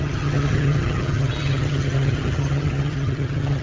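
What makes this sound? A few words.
road traffic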